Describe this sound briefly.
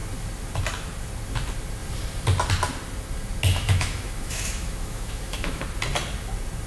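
Typing on a computer keyboard: scattered, irregular keystrokes.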